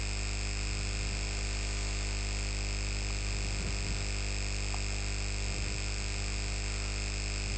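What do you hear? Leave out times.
Steady electrical hum and whine from the recording chain, many fixed tones from a low hum up to a high whine, with a few faint marker strokes on a whiteboard.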